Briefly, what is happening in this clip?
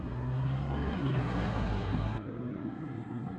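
City buses driving past one after another, each rising in engine and tyre noise as it approaches and fading as it goes by. Two of the pass-bys cut off abruptly.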